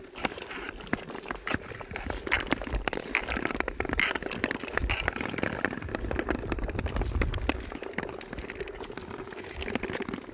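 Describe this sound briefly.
Ice skates gliding and scraping over thin, clear new lake ice, with continuous crackling and clicking from the ice and blades.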